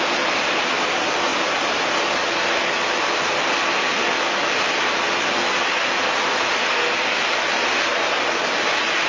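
Machinery of a twin-screw extruder puff-snack production line running together: a steady, loud mechanical noise with a faint hum in it.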